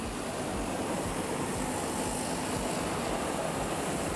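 Several small youth snowmobiles racing around a snowcross track, their engines running together in a steady, mixed drone.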